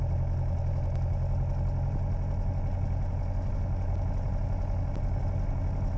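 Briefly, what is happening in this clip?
Light aircraft's piston engine running steadily at low power, heard inside the cockpit.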